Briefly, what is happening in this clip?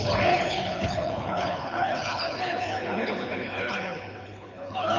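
Basketball bouncing on a hardwood gym floor during a scrimmage, with voices in a large hall.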